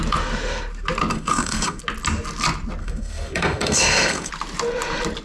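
Irregular small clicks and rattles of hands and a screwdriver working at a washing machine's plastic drain pump housing and rubber drain hose while a clog is cleared, with a brief scraping rustle about four seconds in.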